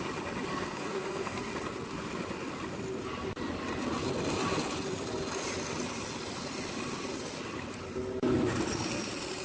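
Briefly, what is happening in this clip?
A few scattered clicks and knocks as timber is handled and clamped at a hollow-chisel mortiser.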